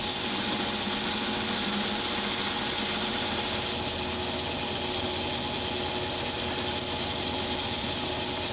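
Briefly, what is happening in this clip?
Myford ML7 metal lathe spinning up and running steadily with a brass workpiece in the chuck.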